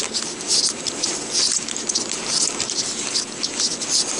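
Serving thread being wound onto a bowstring with a hand serving tool: repeated soft, hissy swishes of thread and hands rubbing past the string, with light clicks from the tool.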